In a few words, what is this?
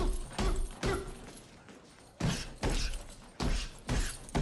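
boxing punches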